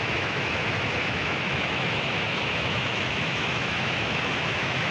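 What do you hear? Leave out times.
Steady rushing noise of heavy rain together with muddy floodwater surging through a drainage channel.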